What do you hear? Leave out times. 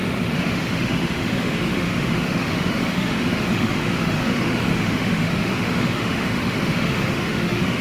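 Steady low rumble heard from inside an idling minivan's cabin, with the car wash's dryer blowers running on the car ahead.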